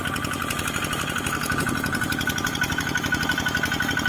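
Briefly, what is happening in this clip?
Single-cylinder diesel engine of a walk-behind two-wheel tractor, running steadily under load as it drags a levelling board through paddy mud. It grows louder as it comes closer.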